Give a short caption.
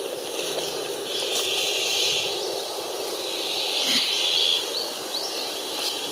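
Outdoor woodland ambience.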